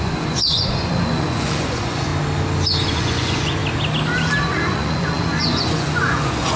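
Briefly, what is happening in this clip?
A bird calling outdoors.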